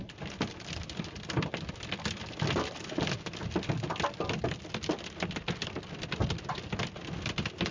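Heavy rain and hail pelting a car's roof and windshield, heard from inside the cabin: a dense, irregular clatter of hard impacts.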